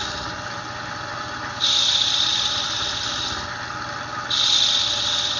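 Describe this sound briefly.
Kamui Black soft cue tip being shaped round with a hand-held abrasive as it spins in a lathe.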